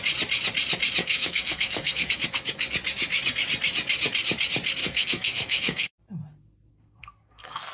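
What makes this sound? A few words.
toy fish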